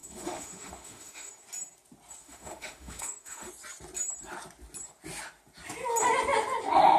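Dogs chasing a laser dot, with scattered light clicks and scuffles; a little after five and a half seconds in, one dog whines loudly for about a second and a half.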